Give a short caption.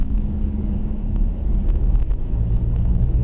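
Mercedes car's engine and road noise heard from inside the cabin.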